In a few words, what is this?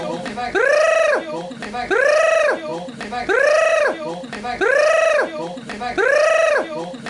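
human growl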